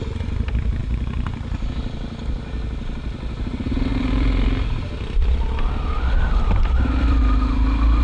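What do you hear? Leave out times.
A motor vehicle running along a road, a steady low rumble with an engine note that comes in and eases off several times.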